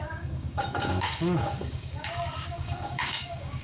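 Garlic and onions sizzling as they are sautéed in hot oil in an aluminium pressure cooker pot. A metal spoon stirs them and clicks and scrapes against the pot every second or so.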